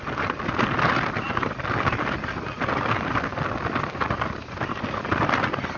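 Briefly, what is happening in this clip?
A moving vehicle running with wind rushing through an open window.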